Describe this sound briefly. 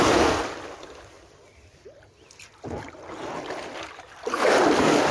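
Kayak paddle strokes.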